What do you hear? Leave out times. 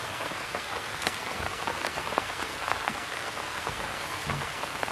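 Steady rain falling, an even hiss of countless drops with small scattered taps and no letup.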